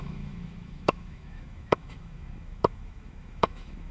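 Cricket ball bounced again and again on the face of an SS Ton MS Dhoni 'Thala' edition bat: five sharp wooden pings a little under a second apart. This is a ping test of the bat's response off the face.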